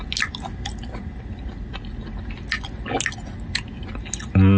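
A man chewing a mouthful of raw halfbeak sashimi, with a few soft wet clicks of the mouth, then near the end a short steady hum from him.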